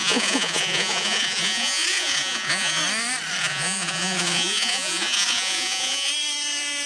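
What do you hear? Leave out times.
Small nitro engines of radio-controlled cars revving up and down over and over.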